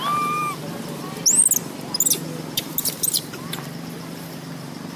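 A baby long-tailed macaque crying. There is one short drawn-out whimper near the start, then sharp, very high squeaks about one and a half and two seconds in, followed by a few light clicks.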